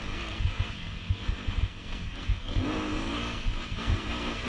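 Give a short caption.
Off-road vehicle engine revving up and down as it rides a rough trail, with heavy buffeting and rattle on the mounted camera.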